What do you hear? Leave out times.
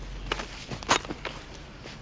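Footsteps of a soldier in the film's soundtrack: a few uneven steps on forest ground.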